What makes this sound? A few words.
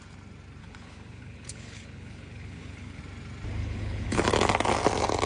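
crushing food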